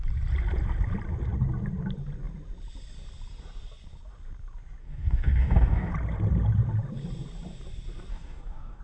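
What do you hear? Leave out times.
A scuba diver breathing through a regulator underwater: a short hissing inhale.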